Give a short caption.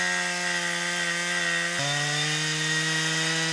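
Holzfforma G372XP two-stroke chainsaw with a 28-inch bar and crosscut chain, ripping a log lengthwise into thin boards.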